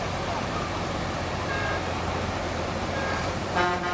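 Steady rush of floodwater with a vehicle engine running, and a horn sounding briefly near the end.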